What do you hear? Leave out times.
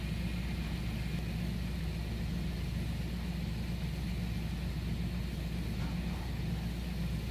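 A small boat's engine running steadily under way, heard from on deck as a loud low drone.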